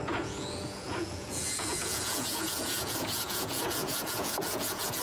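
Hand sanding of a wooden cabinet: sandpaper scratching back and forth in an even rhythm of about five strokes a second, starting a couple of seconds in. A few louder knocks against the wood come near the end.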